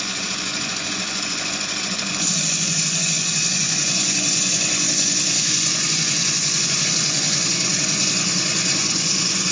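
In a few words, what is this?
bandsaw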